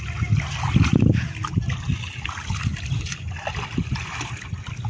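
Shallow, muddy brackish pond water splashing and sloshing irregularly as a hand scoop net is worked through it by someone wading, over a steady low wind rumble on the microphone.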